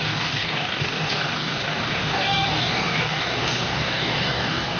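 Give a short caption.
Steady low engine-like rumble under an even hiss, with a few faint short tones and light ticks above it.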